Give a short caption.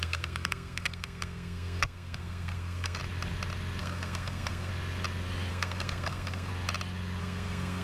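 A Cessna 180 ski plane's engine and propeller, heard from inside the cabin, coming up to full power for takeoff.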